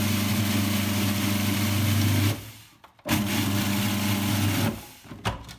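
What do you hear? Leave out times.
Electric kitchen chopper motor running as it crushes Doritos tortilla chips into crumbs. It is switched on and off.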